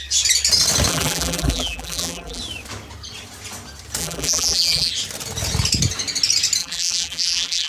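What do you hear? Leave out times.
A flock of lovebirds chattering with rapid, shrill chirps and squawks, many birds calling over one another.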